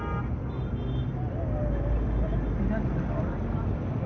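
A car horn held, cutting off about half a second in, then a steady wash of heavy rain and traffic noise on a flooded road, with a low rumble and people's voices.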